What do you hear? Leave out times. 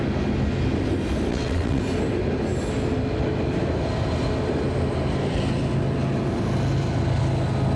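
Coal hopper cars of a Union Pacific freight train rolling past, wheels clacking over the rail joints, with a steady ringing that fits the crossing's warning bell.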